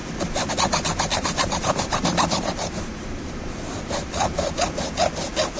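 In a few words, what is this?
hacksaw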